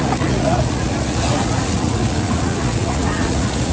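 Raw meat and fish sizzling on a paper-lined tabletop barbecue grill, over a steady low hum and faint background chatter.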